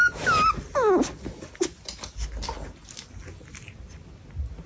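Miniature pinscher puppies play-fighting, one giving three short high whimpers in the first second or so, the last sliding down in pitch; then only soft rustling and small clicks.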